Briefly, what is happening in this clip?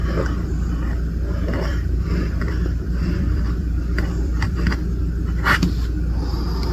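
Fountain pen flex nib scratching faintly across paper in many short strokes while writing cursive, over a steady low hum.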